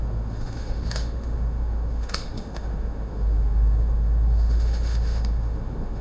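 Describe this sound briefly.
Carving knife cutting into a small block of jelutong wood.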